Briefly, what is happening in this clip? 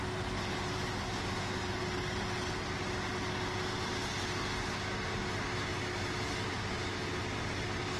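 Claas Jaguar 990 self-propelled forage harvester running under load, chopping maize.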